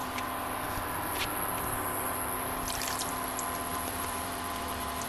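Water trickling from a small cup into a nonstick frying pan on an induction cooktop being heated to boil, over a steady electrical hum with a few faint clicks.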